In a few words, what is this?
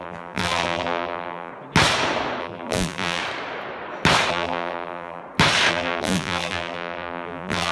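gunfire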